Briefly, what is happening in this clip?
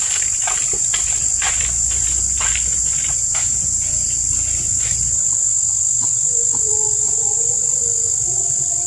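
Steady, high-pitched chorus of insects in a continuous unbroken drone.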